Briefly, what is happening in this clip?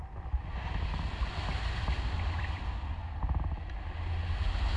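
Wind rushing over the camera microphone during paraglider flight.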